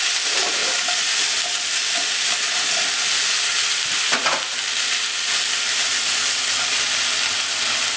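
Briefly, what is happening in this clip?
Bacon sizzling in a nonstick pot.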